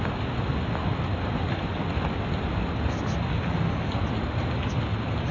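Steady, even hiss of noise with no change in level, like static in the recording.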